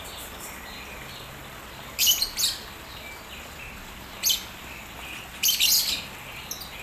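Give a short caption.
Birds chirping: about a dozen short, sharp, high calls at irregular intervals, some in quick pairs, with one or two slightly longer whistled notes.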